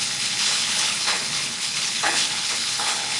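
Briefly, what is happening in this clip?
Sliced red onions sizzling in hot coconut oil in a pan, stirred with a wooden spatula that scrapes and taps against the pan now and then.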